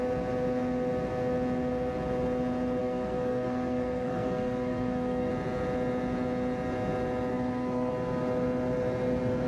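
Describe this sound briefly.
Cabin sound of a McDonnell Douglas MD-82's rear-mounted Pratt & Whitney JT8D turbofans at takeoff thrust during the takeoff roll. It is a loud, steady jet drone with a whine of several held tones.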